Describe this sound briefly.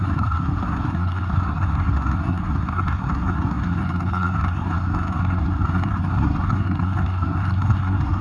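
Engine and road noise heard from on board a vehicle driving along a road.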